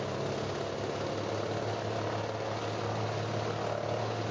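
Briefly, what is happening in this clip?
Fecon RTC22/500 500-horsepower mobile wood chipper running at working speed while chipping whole trees fed in by a grapple, a loud, steady machine drone with an even hum and a dense rush over it.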